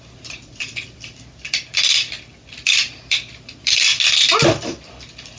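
Hard plastic clicking and rattling as a Beyblade spinning top is handled and fitted onto its launcher, in several short bursts about a second apart, the longest about four seconds in. A brief sliding voice sound comes just after it.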